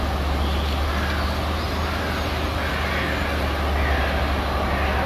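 Freight train shunting slowly through a rail yard, its diesel locomotive's engine running as a steady low drone under the rumble of the wagons.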